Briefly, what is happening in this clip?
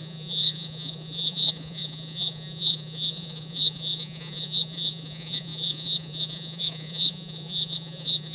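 Night chorus of insects at a waterhole.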